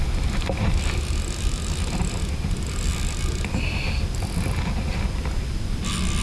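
Wind on the microphone and water against a plastic kayak at sea, a steady low rumble with a few light knocks and clicks from the rod and kayak fittings about half a second in.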